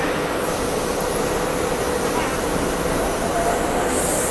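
SEPTA Regional Rail electric train running steadily: an even rumble with a faint constant hum, joined near the end by a second, higher whine.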